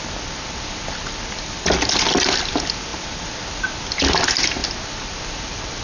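Two short bursts of wet crackling and squelching, about two seconds apart, from a hand handling a horned frog in a damp plastic tub.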